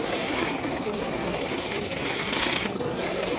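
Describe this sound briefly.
Steady engine drone inside a small jump aircraft's cabin.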